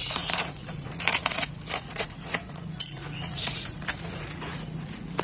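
Brown packing tape and a paper label being picked at and peeled off a taped cardboard parcel by hand: irregular sharp crackles and crinkles, a few louder than the rest.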